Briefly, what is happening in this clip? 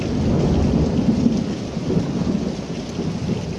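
Heavy downpour of rain drumming steadily on flooded paving.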